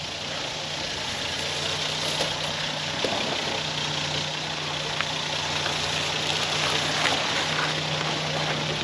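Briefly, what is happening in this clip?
Short-wheelbase Nissan GQ Patrol 4WD crawling down rock steps in low range, its engine running steadily at low revs, with a few faint clicks.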